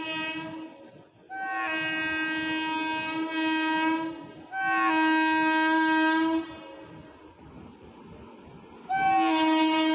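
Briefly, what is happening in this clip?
Electric locomotive's horn sounding on an approaching express train.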